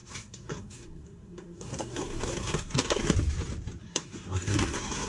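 A knife slitting the packing tape along the top of a cardboard box. Scattered scrapes, taps and rustles of cardboard, busier in the second half, with one sharp snap near the middle.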